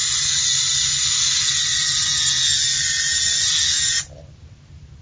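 Small electric steering motor of a 3D-printed rover bogie whining steadily as it swings the cleated front wheel back to straight on carpet, cutting off suddenly about four seconds in.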